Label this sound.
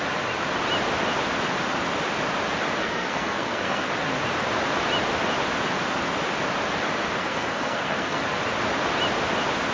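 ocean surf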